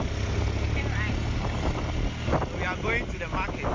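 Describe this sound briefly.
Three-wheeled tricycle taxi's small engine running steadily under way, with road and wind noise from the open cab. Voices are heard briefly, a couple of times.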